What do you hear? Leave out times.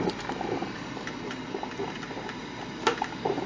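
Black & Decker TCM411 thermal carafe drip coffee maker brewing: an uneven run of gurgling and sputtering as the heater pushes hot water up to the brew basket.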